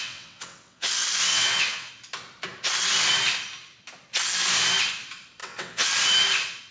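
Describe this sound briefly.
Cordless power driver spinning bolts out of a 4L60E automatic transmission case during teardown.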